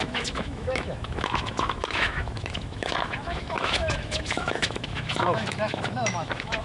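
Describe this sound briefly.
Pickleball paddles striking a plastic ball: sharp pops repeating irregularly through the rallies, with short shouts and voice sounds between shots.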